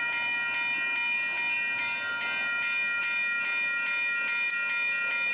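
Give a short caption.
Railroad grade-crossing bell ringing steadily in rapid, even strikes while the warning signals are active. Under it.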